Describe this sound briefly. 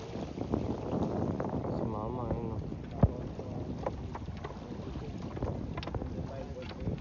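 Wind on the microphone aboard a small wooden outrigger fishing boat, with people talking in the background.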